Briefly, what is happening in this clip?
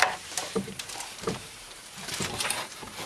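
A Honda Big Red 700 engine being rocked and lifted by hand in its frame: irregular metal clunks and knocks, with stretches of scraping as the casing rubs against the frame.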